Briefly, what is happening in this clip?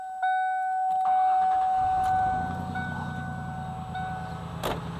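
Keys jangle at the ignition and a car's steady warning tone sounds.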